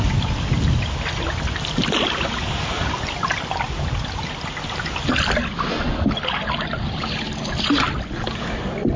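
Paddle strokes from a cedar strip canoe: the blade dipping and pulling through calm river water, with water trickling and splashing along the hull. About halfway through come brief sharp knocks, roughly every second and a half, in time with the strokes.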